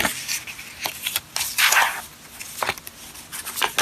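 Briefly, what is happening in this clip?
Paper pages of a handmade junk journal being turned by hand: soft rustles and flaps of paper.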